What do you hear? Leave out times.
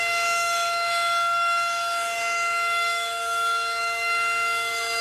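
Federal Signal 2001 DC electromechanical tornado siren sounding a steady tone at a fixed pitch during a test, its loudness swelling and easing slightly as the horn rotates.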